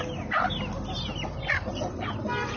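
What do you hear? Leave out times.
A flock of chickens clucking while they peck at food scraps.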